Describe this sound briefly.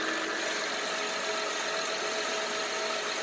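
2007 Honda Pilot's 3.5-litre V6 idling steadily, heard up close in the engine bay, with a steady whine of several tones over the running engine. The alternator is not charging, and the owner hears something different that he puts down to the alternator's bearings "or whatever".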